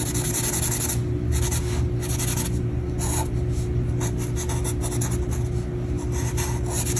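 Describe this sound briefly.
Sharpie fine-point marker scratching across paper as letters are coloured in: many short strokes with brief pauses between them, over a steady low hum.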